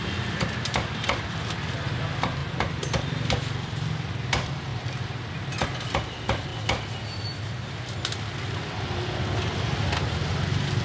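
Cleaver chopping roast pork: a run of sharp chops, a few a second, that thins out about seven seconds in. A steady hum of street traffic runs underneath.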